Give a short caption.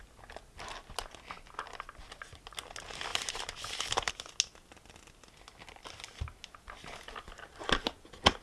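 Paper and clear plastic packets rustling and crinkling as hands sift through an accordion file organizer full of journaling papers, with sharp crisp snaps.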